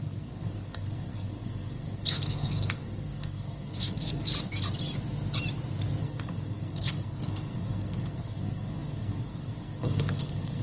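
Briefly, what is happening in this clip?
Soldering iron heating a small surface-mount capacitor off a laptop motherboard, with flux sizzling and crackling in short spurts over a steady low hum. The capacitor is being removed as the suspected short on the power line.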